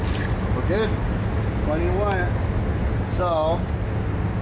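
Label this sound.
background rumble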